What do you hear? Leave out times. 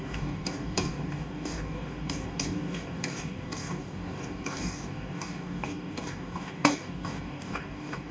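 A metal fork scraping and clinking against a stainless steel bowl while mixing dry cornmeal, salt and coconut powder.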